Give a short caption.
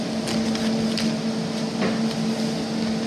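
A steady electrical or mechanical hum with two even tones, a low one and a higher one, and a few faint clicks and rustles.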